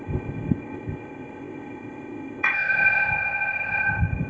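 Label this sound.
singing bowl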